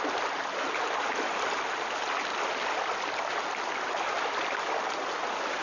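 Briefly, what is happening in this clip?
Steady sound of moving water, a continuous even rush like a gently flowing stream, swelling slightly now and then.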